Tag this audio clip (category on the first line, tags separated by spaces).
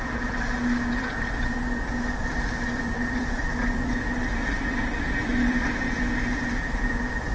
Soundscapes > Nature
field-recording weather-data alice-holt-forest Dendrophone sound-installation modified-soundscape soundscape data-to-sound phenological-recording nature artistic-intervention raspberry-pi natural-soundscape